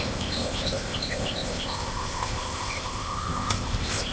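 Small birds chirping over and over in quiet open-air ambience, with a click and then a short swish near the end as a fishing rod is cast.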